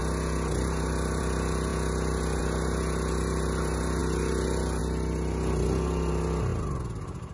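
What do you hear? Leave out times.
Small gas engine of a log splitter running steadily while the hydraulic ram splits an oak log.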